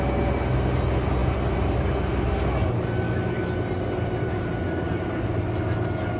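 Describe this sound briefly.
Six-cylinder Gardner diesel engine of a 1982 Bristol RELL6G single-deck bus, heard from inside the saloon while the bus is under way.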